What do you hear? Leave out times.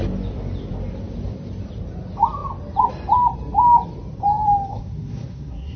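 Bangkok-strain zebra dove (perkutut) cooing: four phrases, each a quick run of short coos that falls slightly in pitch.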